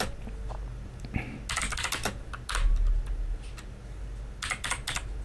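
Typing on a computer keyboard: short bursts of quick keystrokes with brief pauses between them.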